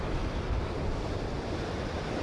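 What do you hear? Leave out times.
Ocean surf washing over the rocks below, with wind buffeting the microphone.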